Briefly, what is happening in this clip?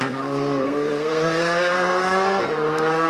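Rally cars at competition pace: engines revving hard, climbing in pitch through the gears and falling off between pulls.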